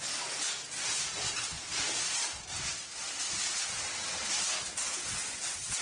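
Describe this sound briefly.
Dry soybean seed rustling and rattling as hands sweep through it, spreading and levelling the seed in a grain drill's steel seed box, in a run of irregular strokes.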